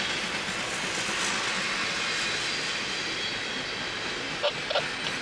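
Garbage train of container flatcars rolling past with a steady hiss of steel wheels on rail. Two sharp clicks come about two-thirds of the way through.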